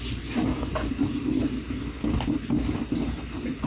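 Insect, most likely a cricket, chirping steadily in a fast, even pulse, with a few faint clicks and rustles from a hand handling a wiring connector and steel lines at the power-steering hose fitting.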